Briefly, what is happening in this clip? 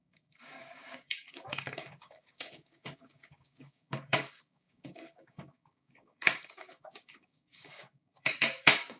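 A sealed hockey card box and its pack wrapper being torn open by hand.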